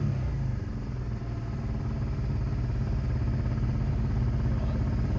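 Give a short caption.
Motorcycle engine running at low pit-lane speed, heard close up from a camera mounted on the bike.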